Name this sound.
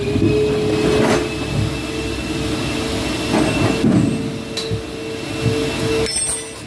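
motor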